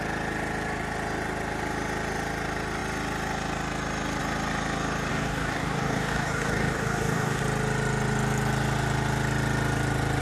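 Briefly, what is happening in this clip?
Engine of a Clarke model 50 portable bandsaw mill running steadily.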